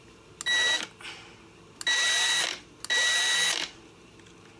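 Ryobi 3-speed cordless hex impact driver run at full throttle with no load, in three short bursts: each a high, steady motor whine that climbs as it spins up, then cuts off.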